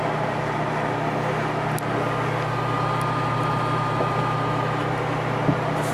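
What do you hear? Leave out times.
Steady background hum and hiss.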